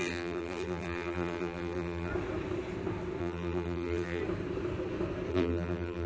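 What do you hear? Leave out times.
Steady drone of large diesel engines running at a ferry terminal.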